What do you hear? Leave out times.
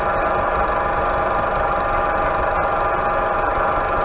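A steady, unchanging hum made of several held tones, with no speech.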